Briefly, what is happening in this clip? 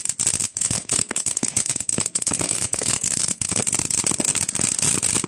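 Winda P3211 'Killer Fountain' firework fountain spraying sparks with steady crackling and popping.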